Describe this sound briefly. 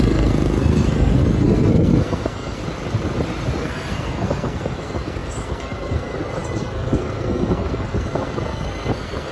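Road traffic and wind buffeting the microphone from a moving vehicle: a steady low rumble of engines and tyres.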